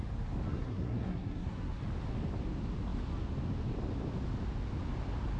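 Steady rushing of wind buffeting the microphone over surf washing on a rocky shore, heaviest in the low rumble.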